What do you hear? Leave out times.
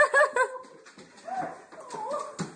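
A dog whining.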